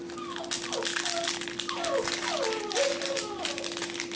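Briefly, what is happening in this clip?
Foil trading-card pack wrapper crinkling and crackling as a pack of football cards is torn open and handled, over a steady hum.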